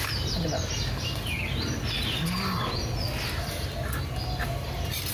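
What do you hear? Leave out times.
A large tilapia being handled and shifted against a wooden-board boti blade on a concrete floor.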